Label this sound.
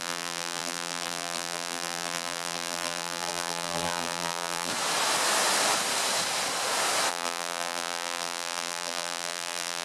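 wind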